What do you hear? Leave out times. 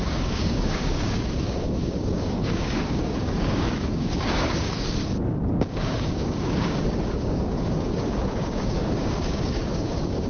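Wind rushing over the microphone: a loud, steady noise heaviest in the low end.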